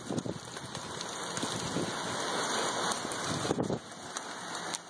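Heavy rain mixed with hail pouring onto pavement: a dense, steady hiss of rain with many scattered impacts of hailstones, easing briefly about four seconds in.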